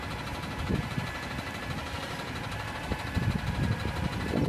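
Heil front-loading garbage truck's diesel engine idling steadily, with a low thud about a second in and a series of low knocks and clunks over the last two seconds.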